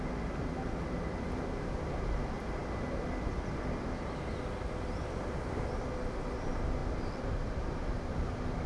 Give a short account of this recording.
Recorded at the entrance to the Center Of Advanced Technologies at the UAM campus. The place is not busy at all. Just a few people pass by and enter the building. Fright train passing in the background. Someone hitting something monotonously. Sounds like a big metalic arm of a clock. (sony d50)